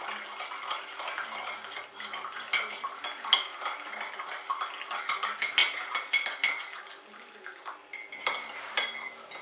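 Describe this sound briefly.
A metal teaspoon stirring in a mug, clinking against the sides over and over.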